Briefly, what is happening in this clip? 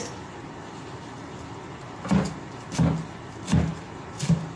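Kitchen knife chopping fresh coriander on a thick round wooden chopping block, each chop a sharp knock on the wood.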